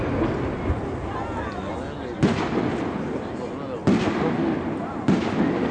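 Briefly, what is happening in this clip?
Aerial firework shells bursting overhead.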